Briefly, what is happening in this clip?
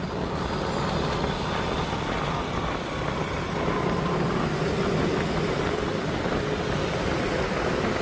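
Steady city traffic noise heard from a moving motorcycle: the running engines of the surrounding motor scooters and cars, with tyre and road noise.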